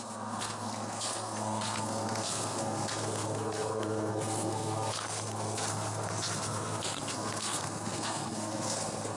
20220215.walking.under.01
Noise of footsteps along a dirt road, with helicopter overheading. Matched Stereo Pair (Clippy XLR, by FEL Communications Ltd) into Sound Devices Mixpre-3
aircraft, army, engine, field-recording, footsteps, gravel, helicopter, military, walking, war